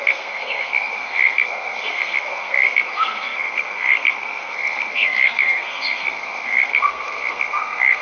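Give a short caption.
Frogs calling at a pond: one short call repeated at a steady pace over a dense background chorus, with higher, shorter calls mixed in for a while.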